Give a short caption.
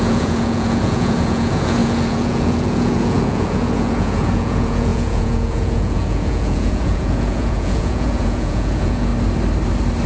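Zmaj 170 combine harvester running steadily under load while harvesting soybeans.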